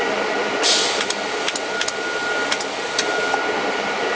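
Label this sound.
TIG welder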